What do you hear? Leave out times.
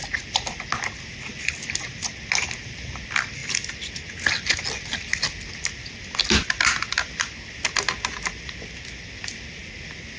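Clear glitter slime being stretched and squeezed by hand: a string of small sticky clicks and pops.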